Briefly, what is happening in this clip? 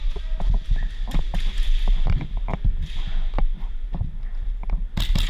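Scattered sharp clicks of airsoft gunfire and BB hits.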